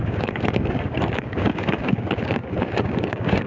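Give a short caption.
Small motorcycle engine running steadily on a rough mountain road.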